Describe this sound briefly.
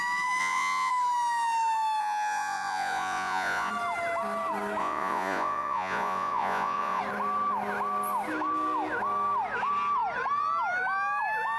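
Several emergency-vehicle sirens sounding at once as fire trucks pass.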